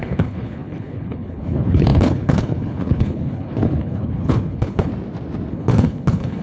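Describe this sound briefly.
Aerial firework shells bursting: a long run of sharp bangs at irregular intervals, some coming in quick clusters of two or three.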